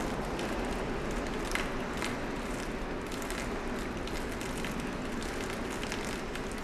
Dinant, Belgium - Charlemagne bridge
Inside the Charlemagne bridge, sound of the water collected in strange curved tubes. Water is flowing irregularly.